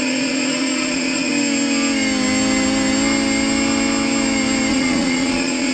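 Versacopter 280 quadcopter's electric motors and propellers whining steadily in flight, heard close up from the camera mounted on the frame; the pitch drops slightly about one and a half seconds in.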